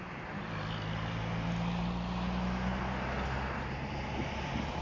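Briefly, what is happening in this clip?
Trolleybus running in the street: a steady hum with road noise.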